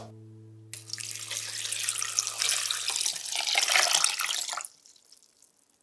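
Kitchen tap running into a sink: water starts about half a second in, runs for about four seconds and is shut off.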